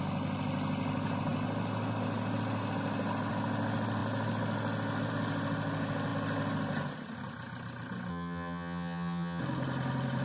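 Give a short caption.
JCB 3DX backhoe loader's diesel engine running under load while it works its front loader bucket, the engine speed stepping up and down.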